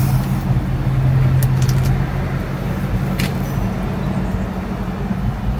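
A truck engine idling: a steady low hum that weakens about four seconds in, over outdoor background noise.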